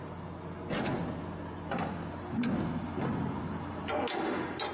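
Steel shipping container cargo door being unlatched and opened: a series of metal clanks and knocks as the locking-bar handles are lifted and the bars turned, then the door swung open. A steady low hum runs underneath and fades out about four seconds in.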